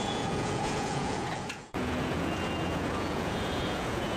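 Steady roadside traffic noise. It breaks off abruptly about two seconds in and then carries on.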